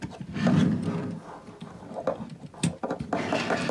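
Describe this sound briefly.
Lego plastic bricks and pieces being handled on a tabletop: scattered clicks and knocks of plastic parts.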